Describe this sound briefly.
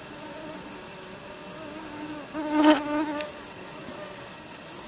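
Steady, high-pitched chorus of crickets, with a few faint short clicks and distant calls behind it.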